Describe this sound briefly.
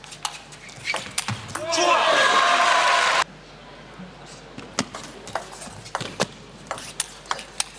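Table tennis rallies.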